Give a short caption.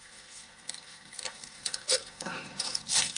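Pliers pulling and cutting enamelled copper wire out of an electric-motor stator, with faint rustling of loose wire and a few sharp clicks and snaps.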